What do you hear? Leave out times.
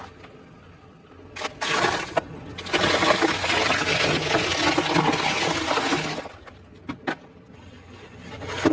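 Car tyre rolling over and crushing objects, bread and plastic ketchup bottles among them: several bursts of crunching, cracking and squishing.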